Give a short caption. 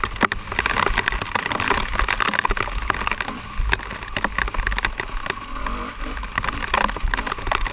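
Off-road dirt bike engine running under load on a muddy trail, its pitch rising and falling as the throttle is worked, with many sharp clicks and crackles throughout.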